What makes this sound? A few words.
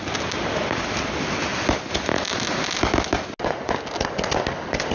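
fireworks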